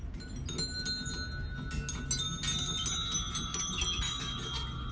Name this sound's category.
Soundscapes > Urban